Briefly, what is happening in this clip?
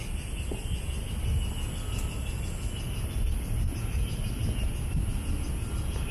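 Summer insect chorus in woodland: a steady high-pitched buzz with a faster, finely pulsing call beneath it, over a continuous low rumble.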